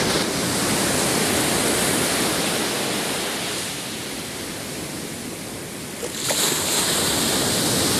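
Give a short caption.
Pacific surf breaking and washing up a beach.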